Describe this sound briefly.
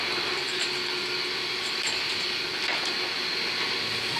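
Sharp clicks and knocks from black uPVC guttering being fitted by hand at the eaves.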